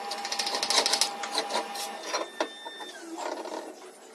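A fast run of metallic clicks from a hand tool working on the blower motor, followed by a few separate metal clinks and knocks as the parts are handled on a steel workbench.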